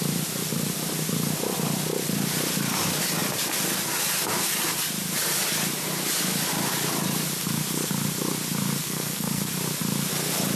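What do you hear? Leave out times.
Domestic cat purring faintly and steadily, close to the microphone.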